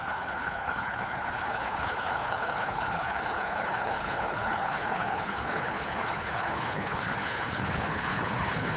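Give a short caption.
Duewag GT10NC-DU articulated tram approaching and passing on its track.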